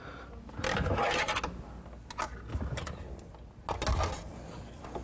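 Wire coat hanger and cable scraping and clicking against plastic dash trim as they are fished up behind the dash. Scattered light rustles and clicks, with the sharpest click about four seconds in.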